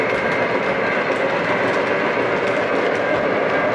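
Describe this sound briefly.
O gauge model freight train rolling past on the layout's track: a steady rumble of wheels with many quick, irregular clicks as the cars run over the rail joints.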